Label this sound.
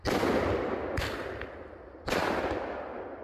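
fireworks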